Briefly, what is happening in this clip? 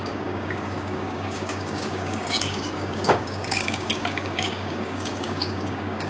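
Raw meat squelching as fingers press it down into the throat of a hand-cranked metal meat grinder.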